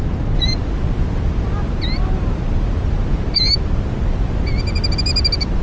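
Killdeer calling: a few sharp, high single notes, the loudest about three and a half seconds in, then a rapid trill of quickly repeated notes near the end.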